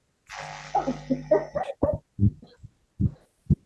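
A video-call participant's microphone coming on after dead silence: faint background noise with a steady low hum, a few muffled, indistinct voice fragments, then several short, low, muffled knocks or syllables.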